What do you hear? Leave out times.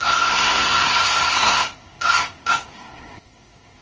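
Electric loop-pile tufting gun punching yarn into tufting cloth in start-stop bursts, each run carrying a steady high whine.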